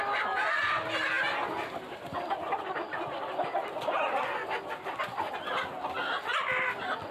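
A large flock of country chickens (nattu koli), hens and roosters, clucking and calling over one another without a break.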